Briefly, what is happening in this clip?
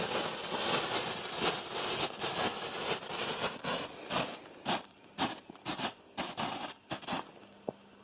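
Small ground fountain firework spraying sparks with a steady hiss.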